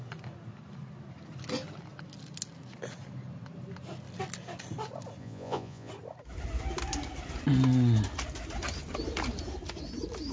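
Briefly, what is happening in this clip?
A hand squishing and mixing mashed roasted eggplant in a small steel bowl, faint soft clicks and squelches.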